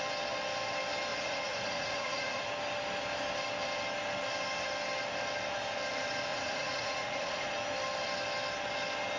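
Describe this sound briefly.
CNC router spindle running with a steady high whine while its bit cuts slots through white-faced particleboard.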